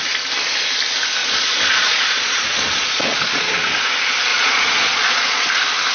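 Stuffed zucchini flowers deep-frying in hot oil in a frying pan: a steady sizzling hiss.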